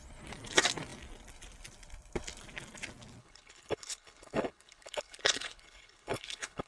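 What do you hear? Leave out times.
Foil booster pack wrapper being crinkled and torn open in a few short rustling bursts.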